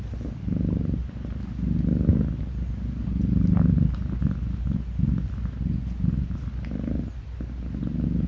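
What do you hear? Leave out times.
Long-haired calico cat purring steadily while being stroked, the purr swelling and fading with each breath.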